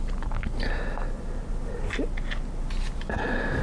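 Small crunching and scraping of a hand-held pin-vise drill bit turning in a plastic whoop frame's mounting hole, with a sharp knock about three seconds in.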